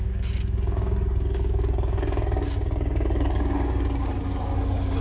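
Several short hissing bursts from an aerosol can of lubricant sprayed through a straw onto a blower motor's flange, over a steady low mechanical drone like a running engine.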